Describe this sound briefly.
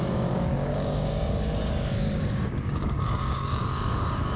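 Sport motorcycle engine heard from on board while it laps a track, its revs rising and falling again and again with throttle and gear changes.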